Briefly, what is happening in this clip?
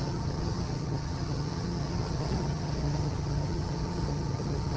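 Sea Fox cuddy cabin boat running at speed: steady engine and hull noise with the rush of wake and spray, and wind buffeting the microphone.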